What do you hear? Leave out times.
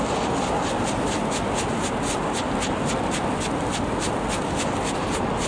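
Small ground firework crackling.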